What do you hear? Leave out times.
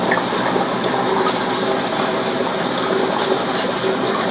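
Reef aquarium's water circulation: a steady, even rush of moving water from the tank's pump and flow, with a low steady hum underneath.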